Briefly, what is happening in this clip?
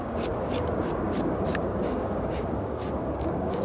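Knife blade scraping the scales off a red drum: a fast run of short scraping clicks as the scales flick loose.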